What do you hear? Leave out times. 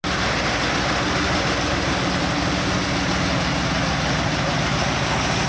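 Ford Mustang GT500E's V8 running steadily at low revs as the car rolls slowly past and away.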